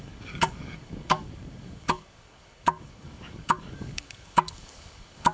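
Male elephant seal calling with its head raised, the bull's pulsed threat call: a steady series of sharp, resonant pulses, a little over one a second.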